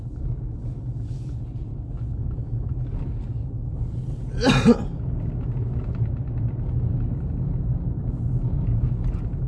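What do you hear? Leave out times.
Steady low rumble of a vehicle travelling along a road.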